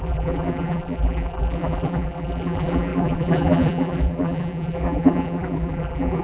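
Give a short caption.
Electric commuter train running along the track, heard from inside the carriage: a steady low rumble of wheels on rail, with scattered clicks as the wheels pass over rail joints.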